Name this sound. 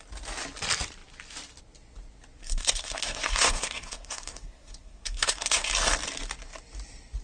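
card pack wrapper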